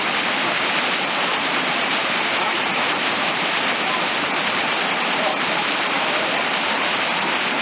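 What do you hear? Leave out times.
Heavy downpour: a steady, even hiss of rain falling hard onto standing floodwater.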